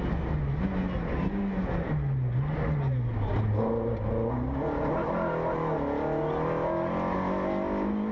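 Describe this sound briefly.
Volkswagen Golf Mk1 GTI rally car's four-cylinder engine, heard from inside the cabin, running hard at high revs.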